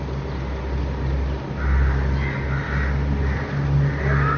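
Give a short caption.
House crows cawing repeatedly, with chirps from smaller birds around them.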